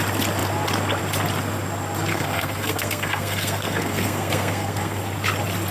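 Footsteps on wet, rocky mangrove ground: irregular small clicks and knocks over a faint steady low hum.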